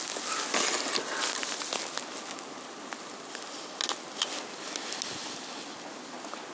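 Scattered sharp taps and rustling in straw litter as a rooster pecks and shifts about. The loudest tap comes about half a second in, and a quick pair of taps about three and a half seconds in.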